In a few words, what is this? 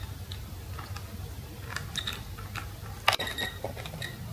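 EL panel inverter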